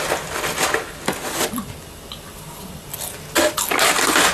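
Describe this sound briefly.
Popz salted popcorn bag rustling and crinkling as a hand digs into it for popcorn, in about four spells with sharp crackles.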